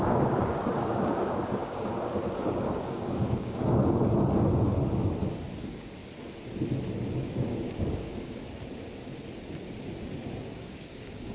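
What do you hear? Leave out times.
Rolling thunder.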